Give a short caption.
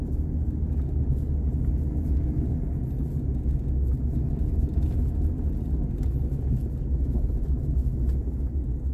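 Car driving, a steady low rumble of engine and tyres on the road.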